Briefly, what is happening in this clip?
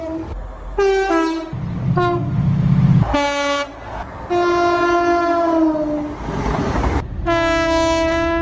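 Two-tone horns of British passenger trains, sounded over and over as short and long blasts alternating between a high and a low note, several trains one after another with sudden cuts between them.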